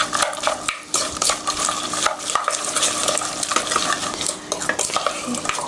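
Ground pork and chopped vegetables being stirred together in a mixing bowl: irregular scraping and clicking against the bowl.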